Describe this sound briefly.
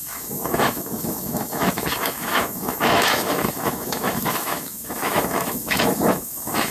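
Gas welding torch hissing against a steel car body panel, with irregular crackles and snaps from the molten metal and flying sparks.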